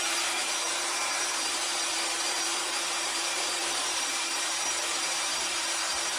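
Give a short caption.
Flex-shaft drain cleaning machine running steadily, a continuous grinding rasp with a steady hum, its spinning cable boring through hardened white cement lodged in the washbasin drain pipe.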